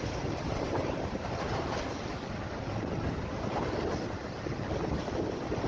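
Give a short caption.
Storm wind buffeting the microphone, a rough rushing noise that swells and eases in irregular gusts.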